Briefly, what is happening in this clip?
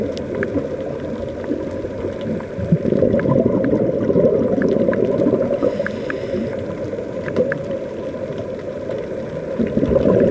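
Scuba diver breathing through a regulator underwater.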